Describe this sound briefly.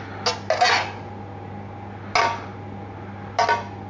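Stainless steel clinking and clattering: lids lifted off and set down on steel food containers and a metal spoon knocking against them.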